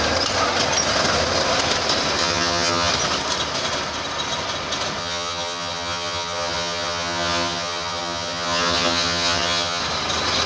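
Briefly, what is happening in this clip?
Replica Panther tank driving, its steel tracks clattering continuously over its engine running.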